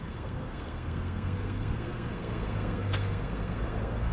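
Outdoor city ambience: a steady low rumble of road traffic, growing a little louder about a second in, with a faint short high sound about three seconds in.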